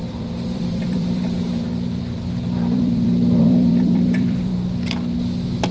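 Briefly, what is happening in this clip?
Metal clinks and taps of drum-brake hardware (shoes and springs) being handled and worked loose by hand.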